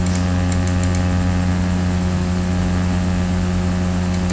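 Steady low electrical hum, with a few faint computer-mouse clicks in about the first second.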